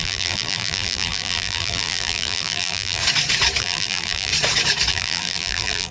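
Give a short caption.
A stirring utensil scraping quickly and continuously against a stainless steel bowl as sugar-water syrup is stirred.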